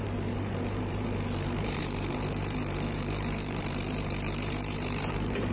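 Hot-air rework station blowing a steady hiss over a low hum while it heats the solder to fit a surface-mount resistor. A short click near the end.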